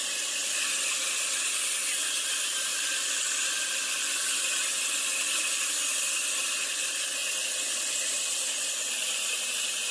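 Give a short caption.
Vertical band sawmill running, a steady high-pitched hiss and whine from the turning blade and wheels with no breaks.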